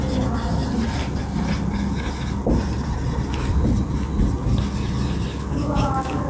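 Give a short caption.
Marker pen writing on a whiteboard: faint scratching and squeaking of the felt tip across the board, with light taps here and there as strokes start and end.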